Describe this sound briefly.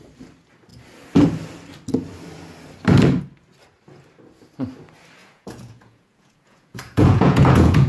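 Panelled cupboard doors being opened and shut.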